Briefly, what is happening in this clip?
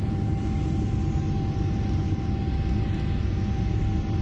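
Boeing 777-300ER's GE90-115B turbofans at takeoff thrust, heard from inside the cabin over the wing: a steady, loud rumble with a steady fan tone over it, through liftoff and the initial climb.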